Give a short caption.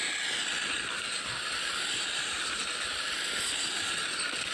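Kyosho Blizzard RC snowcat driving: its twin brushless motors and gear-driven plastic tracks make a continuous mechanical whir and clatter. The whine rises and falls with the throttle.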